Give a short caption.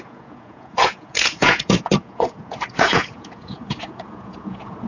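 Trading cards and a hard plastic card holder being handled on a table, with a utility knife set down.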